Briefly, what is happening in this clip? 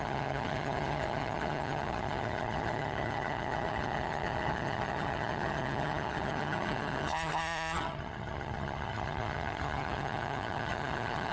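Diesel engines of long-nose Peterbilt semi tractors running as the trucks roll slowly past.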